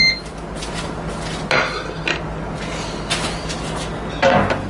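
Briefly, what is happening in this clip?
Air fryer being loaded and unloaded.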